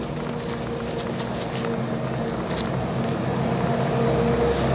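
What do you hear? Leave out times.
Chorkie puppy digging in loose garden soil close to the microphone: scattered scratching and crackling of dirt under its paws and nose.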